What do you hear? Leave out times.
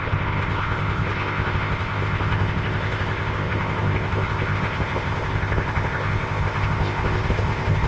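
Massey Ferguson 35 tractor engine running steadily under load, pulling a two-furrow plough through the field.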